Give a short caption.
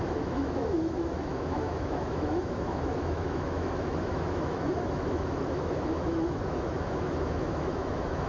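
Rubber-tyred MR-73 Montreal Metro train running at steady speed through a tunnel, heard from inside the car: a loud, even running noise, mostly low in pitch, with no stops or sudden changes.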